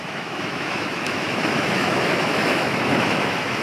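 Sea surf washing over rocks, the rush of water swelling over the first couple of seconds, with one short knock about three seconds in.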